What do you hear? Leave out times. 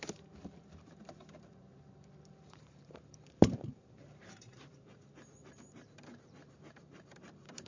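Honeybees buzzing at an opened Langstroth hive: a steady low hum, with single bees flying close by that rise and fall in pitch.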